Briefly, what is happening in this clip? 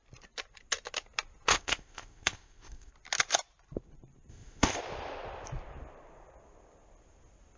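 Rifle shots from semi-automatic .308 Winchester rifles, echoing through the forest.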